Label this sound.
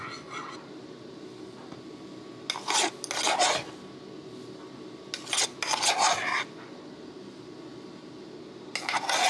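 spoon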